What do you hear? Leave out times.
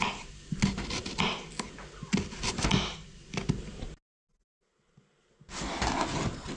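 Irregular knocks and clatter of things being handled in a kitchen.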